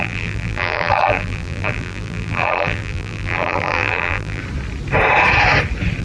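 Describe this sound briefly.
Sharpie permanent marker drawing lines on paper.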